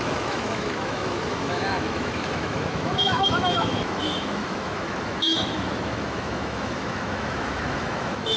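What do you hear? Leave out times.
Street traffic noise with several short vehicle horn toots.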